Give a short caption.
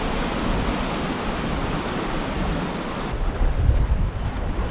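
Ocean swell surging and washing over a rock ledge, with wind buffeting the microphone in gusts.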